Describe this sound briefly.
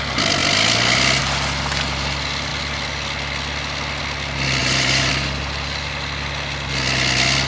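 Bulldozer's diesel engine running steadily while it demolishes a house, with repeated sharp cracks, clanks and clatter of the structure breaking, coming in clusters.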